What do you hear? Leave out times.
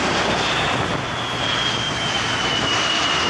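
Jet airliners on final approach, among them a four-engine Boeing 747-400.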